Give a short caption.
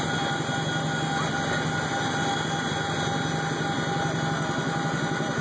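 Steady cabin noise of a CH-47 Chinook helicopter in flight.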